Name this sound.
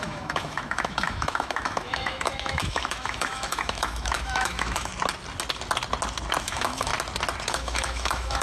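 clapping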